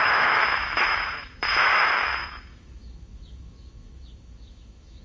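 Kensington AM transistor radio's speaker hissing with static and a thin high whistle, cutting out and back in abruptly as a probe presses on a cracked trace on its circuit board, then dropping to faint by about three seconds in: the sign of an intermittent connection at the cracked trace.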